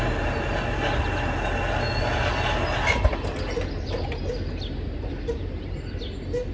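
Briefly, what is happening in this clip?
Double-stack intermodal freight train passing over the crossing.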